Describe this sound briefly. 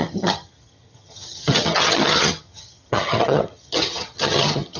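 Crumpled brown packing paper rustling and cardboard boxes being shifted and knocked as hands rummage in a large shipping box, in several short bursts with pauses between.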